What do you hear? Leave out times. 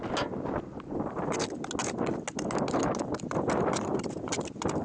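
Sped-up shovel digging: a rapid, uneven run of sharp clicks and scrapes of a spade working into the ground.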